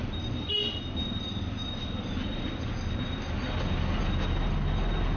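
Low rumble of passing road traffic that swells over the last couple of seconds, with a short high-pitched horn toot about half a second in.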